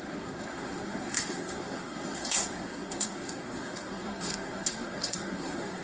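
Handling noise from a plastic trail camera: a scattering of small, sharp plastic clicks and crackles, the loudest a little before the middle, over a steady low hum.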